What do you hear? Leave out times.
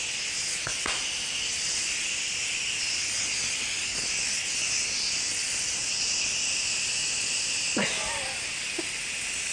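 Instant Pot electric pressure cooker venting steam through its release valve, a steady hiss as its pressure is let out.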